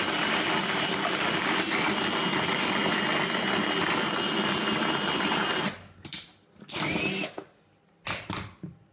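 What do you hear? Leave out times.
Cordless drill spinning the burr of a Hario hand coffee mill, grinding coffee beans with a steady whir and a constant high whine.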